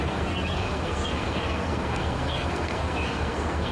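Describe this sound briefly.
Norfolk Southern EMD diesel locomotive's engine running with a steady low drone as it creeps along, with birds chirping throughout.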